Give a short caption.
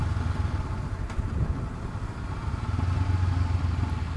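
Honda CB500X parallel-twin motorcycle engine running while riding, under a rush of wind and road noise.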